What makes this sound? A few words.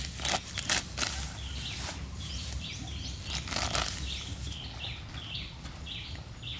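grass pulling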